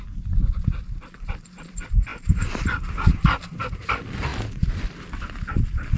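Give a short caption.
A dog panting, with scattered soft taps and rustles.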